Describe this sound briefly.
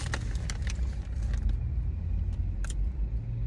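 A foil snack bag crinkling as a hand digs into it, with crunchy hot cheese fries being chewed, over a steady low rumble from the car.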